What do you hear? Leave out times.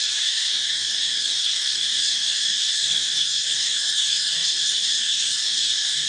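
Steady, unbroken drone of an insect chorus, high-pitched and even throughout.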